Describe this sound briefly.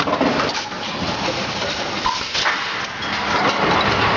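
Accumation ACC4 four-cavity bottle blowing machine running.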